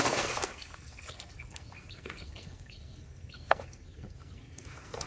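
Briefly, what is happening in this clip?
Live fish thrashing in shallow water in a tarp-lined holding tank, their tails slapping and splashing in several short separate bursts between quieter stretches of lapping water.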